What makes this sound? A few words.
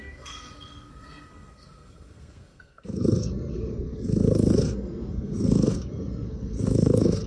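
cat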